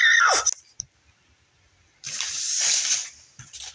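A person's voice giving a high squealing cry that rises and falls in pitch, cut off within the first second. A moment later a rushing hiss swells and fades over about a second.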